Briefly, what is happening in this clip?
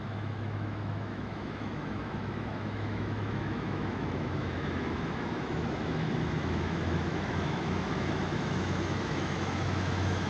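Subway train approaching the station, its rumble and low motor hum growing steadily louder.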